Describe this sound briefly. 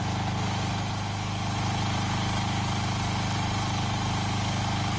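Small petrol generator running steadily under load, powering a borehole's submersible pump while water flows out.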